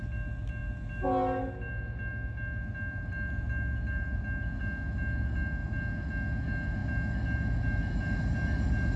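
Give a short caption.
A level-crossing warning bell rings steadily as a freight train's diesel locomotive approaches, its rumble growing louder.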